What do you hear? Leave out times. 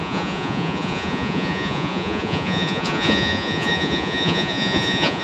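Passenger coaches of an Indian Railways express rolling past on the rails: a steady rumble of wheels with scattered clicks over rail joints.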